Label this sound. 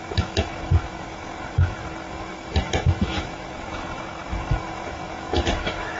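computer mouse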